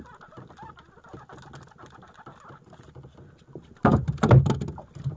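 Handling noise from a handline wound on a plastic bottle: a soft rustle, then a burst of loud knocks and clattering about three and a half seconds in as the bottle swings close.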